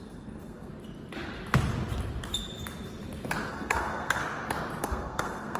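Table tennis ball clicking: a hard hit about one and a half seconds in, then a string of lighter ball bounces and taps, about two or three a second, as a rally ends and the ball is gathered.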